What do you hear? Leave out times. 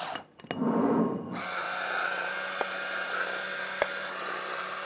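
Electric wine opener's motor whirring as it draws a cork from a wine bottle.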